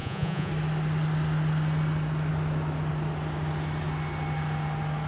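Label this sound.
outboard motor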